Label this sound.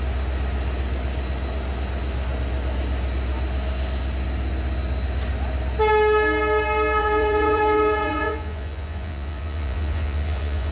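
train horn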